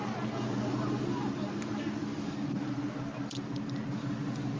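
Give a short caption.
A car engine idling steadily nearby.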